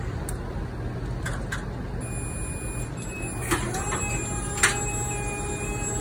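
MEC Crossover 2659ERT electric scissor lift's DC hydraulic pump motor starting with a click about three and a half seconds in, then a steady whine as the platform rises. A steady low hum runs underneath throughout, and there is a second click a second later.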